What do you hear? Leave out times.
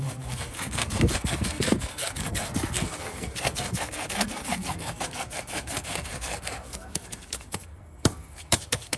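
Wooden hand tamper worked rapidly over wet concrete, with a dense run of scraping and tapping as the board rubs and pats the mix.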